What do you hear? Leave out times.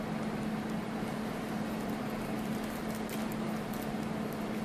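Steady low hum over even room noise, like equipment or ventilation.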